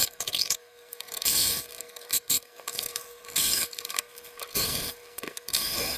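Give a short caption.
Cordless electric screwdriver running in short bursts to back out screws, mixed with irregular clicks, knocks and scrapes of a hard plastic appliance case being handled and pried apart.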